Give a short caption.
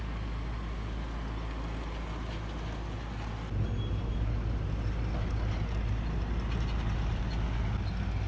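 Diesel farm tractor engines running steadily at a silage bagger.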